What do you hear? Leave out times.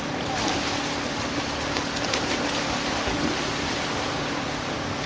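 Triathlon swimmers running into shallow water: a steady wash of splashing with a few sharper splashes.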